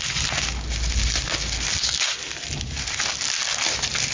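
Plastic bubble wrap crinkling and rustling in a dense, irregular crackle as hands work it open to unwrap a small pair of scissors.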